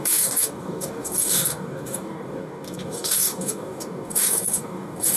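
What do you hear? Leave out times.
Small metal parts of an ABU Ambassadeur 1500C baitcasting reel clinking and tapping as they are handled, in short irregular clicks.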